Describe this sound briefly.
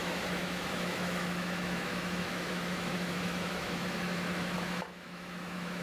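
Shop machinery running steadily, the drill press with its dust collection hooked up.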